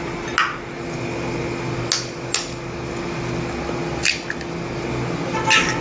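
Eggs being cracked on a knife blade and broken into a stainless steel tumbler: five sharp clicks of shell on metal, a couple of them with a short ring. A steady low hum runs underneath.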